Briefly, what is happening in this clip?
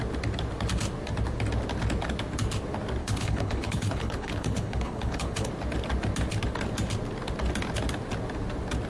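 Continuous two-handed typing on a full-size computer keyboard: a dense, unbroken run of key clicks and keystrokes.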